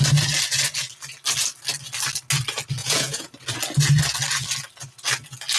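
Foil trading-card pack wrappers crinkling and tearing as the packs are ripped open by hand, in irregular bursts of crackle.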